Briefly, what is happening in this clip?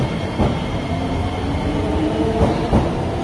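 SMRT MRT train pulling away along the elevated track, its traction motors whining in a slowly rising pitch as it gathers speed. Its wheels click sharply and repeatedly over rail joints and points.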